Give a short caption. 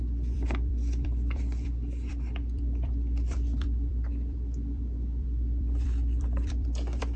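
Stickers being peeled off their clear plastic backing sheets with metal tweezers.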